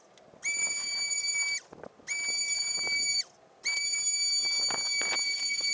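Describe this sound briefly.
Handheld garden power tool running.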